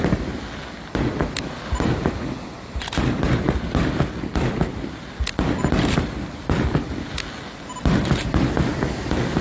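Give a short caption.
Aerial fireworks shells bursting one after another: a continuous run of sharp bangs, often in quick clusters, with crackles between them.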